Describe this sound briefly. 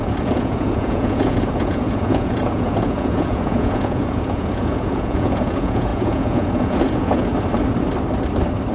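Yamaha golf cart driving steadily, heard from on board: a constant running drone with the road rumble underneath and scattered light rattles.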